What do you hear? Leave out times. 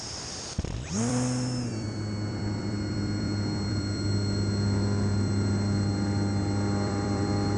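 Phantom RC airplane's electric motor and propeller running in flight, heard from the onboard camera under heavy wind rush.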